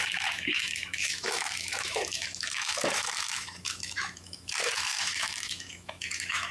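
Shiny foil-and-plastic wrapper of a small toy packet crinkling and rustling in fits and starts as fingers pick it open.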